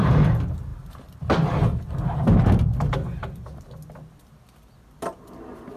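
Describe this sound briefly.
Wooden lumber boards being handled.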